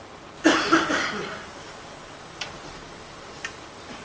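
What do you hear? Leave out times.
A spectator coughing in a hushed snooker arena.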